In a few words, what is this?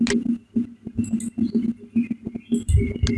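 computer mouse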